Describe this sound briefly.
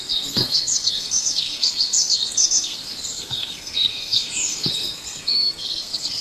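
Small birds chirping in many quick, high, downward-sliding notes, with a few dull knocks from dough being handled and set down on a wooden table.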